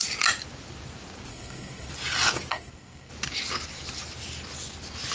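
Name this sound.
plastic packaging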